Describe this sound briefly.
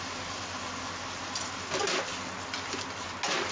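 Pork, shimeji mushrooms and onion sizzling in a hot frying pan as they are stir-fried with chopsticks, with sharp taps of the chopsticks against the pan.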